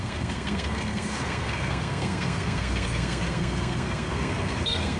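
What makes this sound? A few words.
traffic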